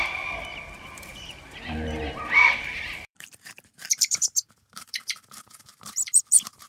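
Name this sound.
rabbit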